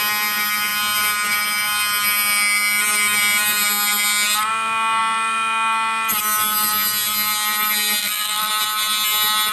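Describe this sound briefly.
Small handheld electric rotary tool with a cutting disc switched on and running with a steady high-pitched whine.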